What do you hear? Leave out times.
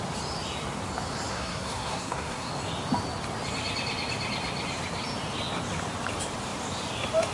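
Birds calling in short trilled bursts, with a few brief high yips from Samoyed puppies.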